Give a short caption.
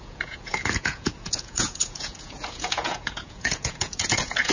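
A small flat steel blade carving into a bar of dry soap: repeated crunchy scraping and crackling cuts in short, irregular bursts with brief pauses between strokes.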